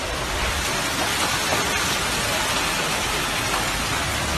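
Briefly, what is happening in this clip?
Rain falling steadily, an even hiss.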